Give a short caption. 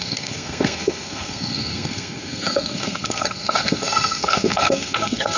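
Food frying in hot fat in a pan.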